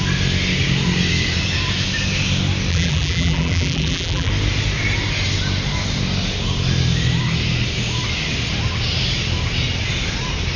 Soundscapes > Urban
Hundreds of flying foxes (acerodon jubatus) at Puerto Galera. (take 5) I made this recording at dusk, in Puerto Galera (Oriental Mindoro, Philippines) while hundreds (maybe thousands ?) flying foxes were screaming and flying. In the background, one can hear some noise and hum from the town. Recorded in July 2025 with a Zoom H5studio (built-in XY microphones). Fade in/out applied in Audacity.